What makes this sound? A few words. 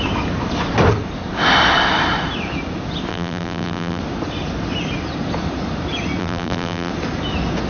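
ambience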